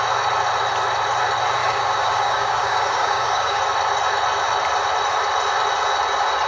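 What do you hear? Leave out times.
Model diesel locomotives pulling a long train along a model railroad layout: a steady rattle and hum of motors and wheels on the track.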